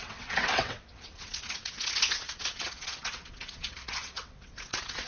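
Foil wrapper of a Magic: The Gathering booster pack being torn open and crumpled by hand: a dense, irregular run of sharp crinkles, loudest about two seconds in.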